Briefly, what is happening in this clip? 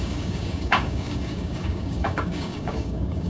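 Cat chewing dried anchovies out of a ceramic bowl: a few scattered crunches and clicks.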